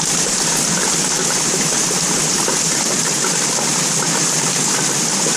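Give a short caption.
Steady rain falling, a constant hiss of many small drops.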